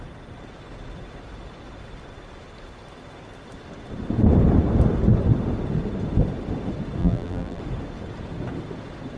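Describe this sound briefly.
Thunderstorm with steady rain.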